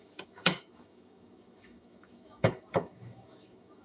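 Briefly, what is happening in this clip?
Kitchen clatter: scattered light clicks and knocks of kitchenware being handled.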